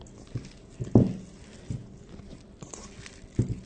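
A hand kneading a soft mixture of minced chicken breast, spinach and breadcrumbs in a stainless steel bowl: faint squishing and crumbly rustling, with a thump about a second in and a smaller one near the end.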